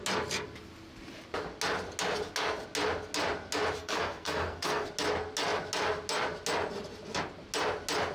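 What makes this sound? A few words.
hammer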